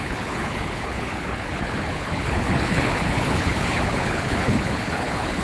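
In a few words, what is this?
sea waves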